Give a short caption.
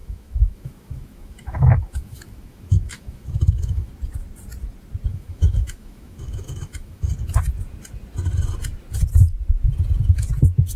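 Pen drawing on paper: irregular short scratches and ticks from the nib, with low soft thuds as the drawing hand rubs and bumps against the sheet and desk.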